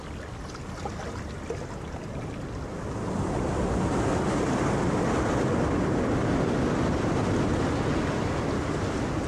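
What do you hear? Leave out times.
Waves lapping on open water.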